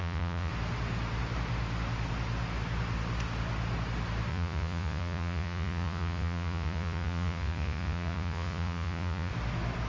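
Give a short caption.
Steady, loud mechanical hum with an even rushing noise over it, and a few faint clicks.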